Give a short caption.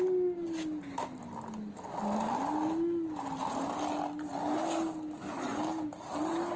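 Plastic toy dump truck pushed by hand over a hard floor, its plastic body and wheels clacking and rattling with sharp clicks and scraping. Through it runs a low wavering tone that rises and falls again and again.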